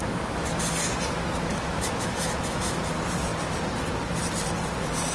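Felt-tip marker strokes on paper, a faint scratching and squeaking as Arabic letters are written by hand, over a faint steady low hum.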